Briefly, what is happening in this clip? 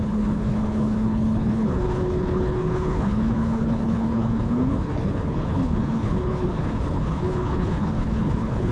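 BMW M4 Competition xDrive's twin-turbo inline-six running while the car is driven, over steady road noise. Its pitch holds steady for long stretches and rises and falls a few times as engine speed changes.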